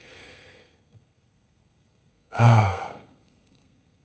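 A man breathes out audibly, then gives a short voiced sigh about two and a half seconds in, falling in pitch, as he collects himself.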